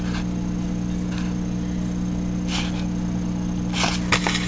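A paper leaflet rustling briefly a couple of times as it is handled, over a steady low electrical hum.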